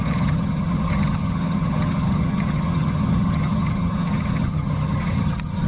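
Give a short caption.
Formula 242 sport boat under way: steady engine drone with rushing wind and water.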